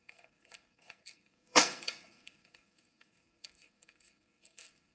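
Small plastic clicks and taps from a clear plastic project box being handled and opened, with one sharp snap about one and a half seconds in.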